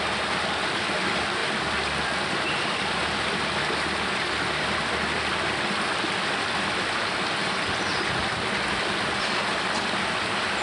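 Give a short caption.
Spring water spilling from a cave mouth down a short rocky cascade into a pool: a steady, unbroken rush of falling water.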